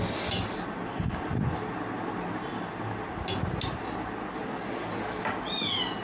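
A short, high animal call falling in pitch near the end, with a few light clicks and two soft low knocks earlier.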